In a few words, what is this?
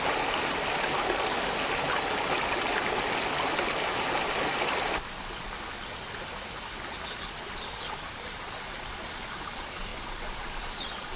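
stream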